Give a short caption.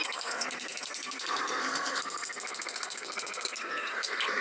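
Small hammer tapping rapidly on a wood-carving chisel as it cuts a relief pattern into a wooden panel, a fast run of light taps with a few short pauses.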